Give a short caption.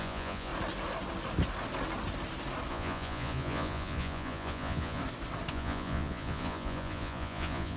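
Case steam traction engine running as it moves slowly along, a steady mechanical sound.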